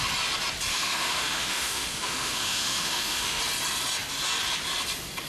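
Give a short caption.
Arc welding on structural steel.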